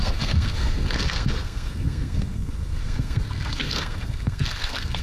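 A hooked wels catfish splashing and thrashing at the water's surface beside a small boat, heard as irregular splashes and knocks over a steady rumble of wind on the microphone.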